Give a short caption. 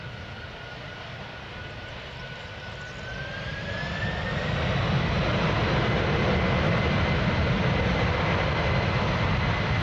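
Boeing 747 cargo jet's four engines spooling up on the runway.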